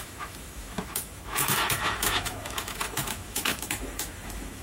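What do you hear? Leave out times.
Mini magnet balls clicking as a row of them is pressed onto the edge of a board of magnet balls.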